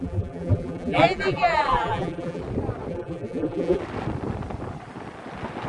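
Wind buffeting the phone's microphone on an open beach, over a steady wash of surf. About a second in, a brief high-pitched voice rings out with a rising and falling pitch.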